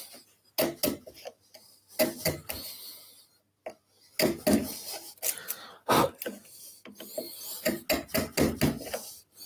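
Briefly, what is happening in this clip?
A small chisel pushed by hand through the waste of a halving joint, shaving off the wood in a series of short, irregular cutting and scraping strokes with brief pauses between them.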